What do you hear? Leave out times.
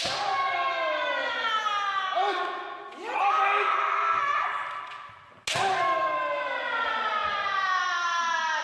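Kendo kiai: long, loud shouted yells that fall in pitch as each one is held.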